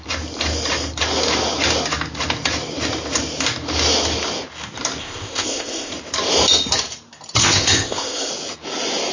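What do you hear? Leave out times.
Screw-in end fittings being twisted by hand into the ends of metal parallette bars: an irregular run of clicks, taps and short scrapes as the parts are turned and handled. It is a fiddly fit where the thread does not want to catch.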